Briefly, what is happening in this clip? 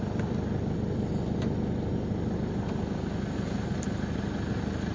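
Car engine idling steadily, heard from inside the cabin as a low, even hum.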